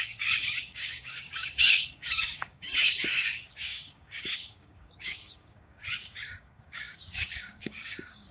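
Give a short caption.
A flock of feral parrots squawking in a tree: many harsh, screechy calls one after another.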